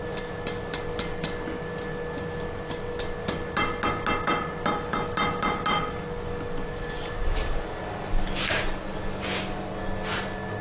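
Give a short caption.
Hand hammer striking red-hot steel on an anvil: spaced blows.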